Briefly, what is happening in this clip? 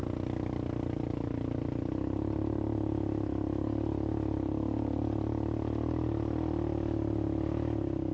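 ATV engine running at low revs with a choppy, uneven beat.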